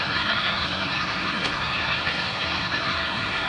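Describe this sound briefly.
HO-scale model train led by an Athearn Genesis FP7 diesel locomotive running along the track: a steady mechanical running sound.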